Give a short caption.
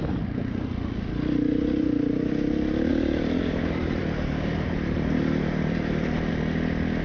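Dirt bike engine heard from the rider's own bike, running under load on a dirt trail.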